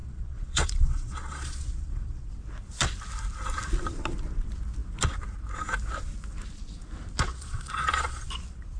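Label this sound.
tool strikes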